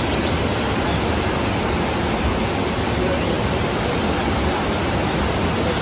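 Steady rushing noise of a fast-flowing river, with no breaks or separate events.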